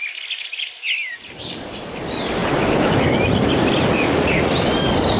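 Small birds chirping and twittering, with the wash of ocean surf fading in about a second in and swelling to a steady rush beneath them.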